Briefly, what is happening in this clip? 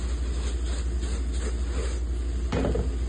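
A pepper mill grinding over the frying pan with fine quick clicks, over a steady low hum.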